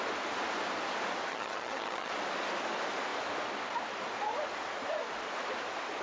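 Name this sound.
rushing water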